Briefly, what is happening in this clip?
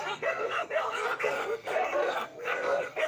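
A pack of many leashed dogs barking and yelping all at once in a dense, overlapping chorus, with whines mixed in.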